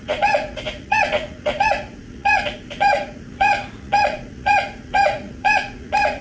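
Teknetics T2 SE metal detector beeping as its NEL Sharpshooter coil is swept back and forth over a penny lying among iron: a steady run of short, identical tones, about two a second, each rising and falling slightly in pitch, with a faint steady hum underneath.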